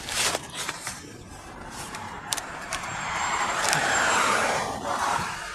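Footsteps and rustling through dry leaf litter and twigs, with a few sharp clicks and a louder stretch of rustling around the fourth second.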